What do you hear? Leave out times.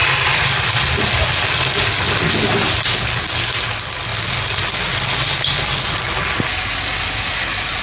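Batter-coated bread slices sizzling as they shallow-fry in hot oil.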